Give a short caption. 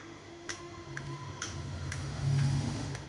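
Steel spoon clinking and tapping against a glass cup and ceramic bowl as gram flour (besan) is scooped and knocked out: a series of light, sharp clicks, about nine in all.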